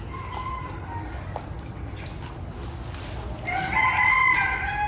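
A rooster crowing once near the end, a drawn-out pitched call that drops at its close, over a low steady background rumble. A fainter, shorter call comes about a second before it.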